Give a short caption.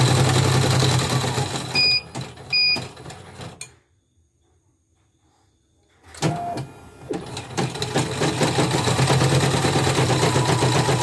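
CNY portable embroidery machine stitching a test design with a steady, rapid needle rhythm.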